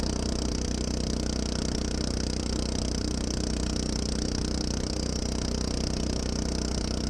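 A small engine running steadily at constant speed, without change in pitch.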